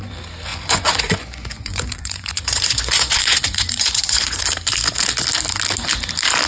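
Silver foil wrapper of a Topps baseball card pack crinkling and tearing as it is ripped open and peeled back, in a dense run of crackles that grows busier and is loudest near the end.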